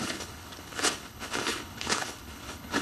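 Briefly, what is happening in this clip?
Plastic bubble wrap crinkling as it is handled and pressed by hand.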